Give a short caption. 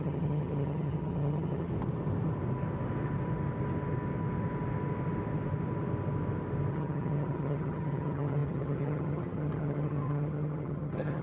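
Steady roar inside a Boeing 757-200 cabin by the wing on final approach: engine and airflow noise with the landing gear down and flaps extending.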